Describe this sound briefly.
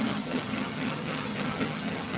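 HGS class broad-gauge steam locomotive approaching through a tunnel and passing close by. It gives two whistle blasts.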